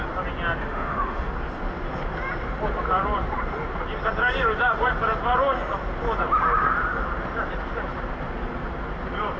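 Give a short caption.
Players' shouts and calls echoing around a large inflated sports dome during a football match.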